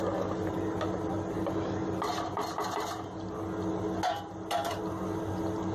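Kitchen utensils clinking and knocking against cookware, about seven sharp clinks, several in quick succession near the middle and two more a little later, over a steady low hum.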